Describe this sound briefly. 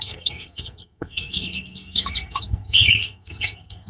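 Chicks peeping constantly in rapid, high-pitched calls, with a brooding hen clucking now and then.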